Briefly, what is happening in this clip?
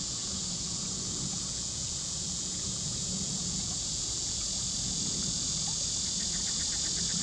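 Dense chorus of crickets and other insects.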